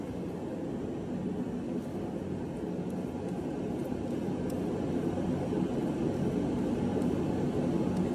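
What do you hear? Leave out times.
A steady low drone of shop background noise, with a few sharp metal clicks and clinks.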